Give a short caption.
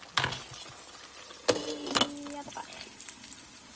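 Eggs frying in shallow hot oil in a stainless steel pan, a steady sizzle and crackle as the whites crisp and brown at the edges.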